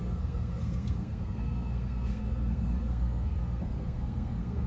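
Chicago 'L' rapid-transit car of the CTA 5000 series, heard from inside the car while running between stations: a steady low rumble of wheels on rail and running gear, with a few faint clicks.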